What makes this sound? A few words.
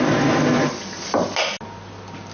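wok ladle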